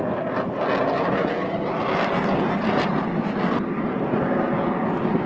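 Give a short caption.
Aircraft flying over an air show: a loud, continuous engine noise that rises and falls only slightly, with scattered short clicks over it.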